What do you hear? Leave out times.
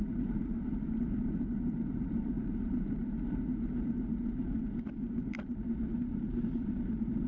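Steady rumble of wind and road noise picked up by a handlebar-mounted action camera on a time-trial bike rolling along asphalt, with a steady hum low in pitch.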